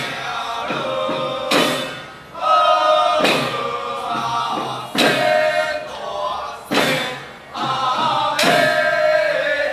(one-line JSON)
{"title": "Daren St., Tamsui Dist., 新北市 - Traditional troupes", "date": "2015-06-20 16:36:00", "description": "Traditional festival parade, Traditional troupes\nZoom H2n MS+XY", "latitude": "25.18", "longitude": "121.44", "altitude": "45", "timezone": "Asia/Taipei"}